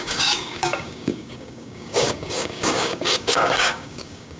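A kitchen knife slicing through an eggplant and striking a wooden cutting board. There are several separate cuts at an uneven pace.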